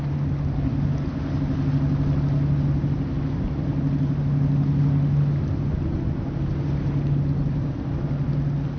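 Boat engine running with a steady low drone under wind and water noise. Its higher tone drops out past the middle, and the drone dips briefly near the end.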